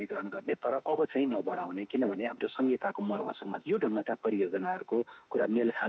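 Speech: a man talking in Nepali without a break, in a thin, narrow-band recording.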